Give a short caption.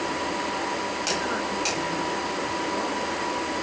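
Video projector's cooling fan running with a steady whir.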